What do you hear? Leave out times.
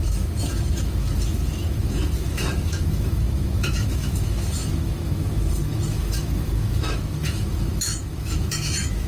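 Scattered small clicks and clinks of metal hardware handled by hand while the A-drive stepper motor and its mount are fitted to an aluminium-extrusion frame corner, over a steady low hum.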